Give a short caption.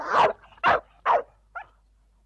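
Dog barking.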